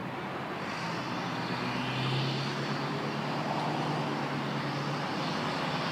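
Steady low engine hum that fades in about half a second in and swells a little later, over background hiss of street noise.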